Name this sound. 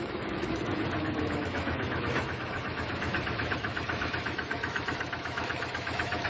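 engine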